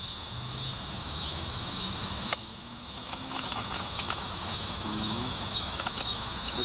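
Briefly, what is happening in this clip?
Chorus of insects buzzing.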